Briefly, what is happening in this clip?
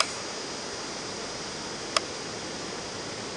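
Steady rushing of flowing river water.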